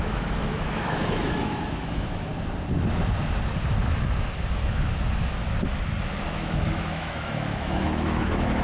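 Road traffic outdoors: motor vehicles passing along the road, with one going by close and loudest about eight and a half seconds in, over a steady low rumble.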